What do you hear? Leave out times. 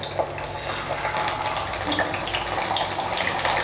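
Batter-coated vegetable 'fish fry' pieces deep-frying in hot oil in a steel kadai.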